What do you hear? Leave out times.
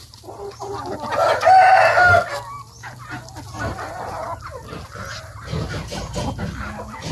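A flock of native chickens clucking and pecking as they feed.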